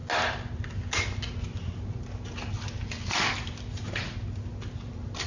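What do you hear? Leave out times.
Sharp clicks and snaps of a small plastic Shopkins basket package being handled, about six of them spread out.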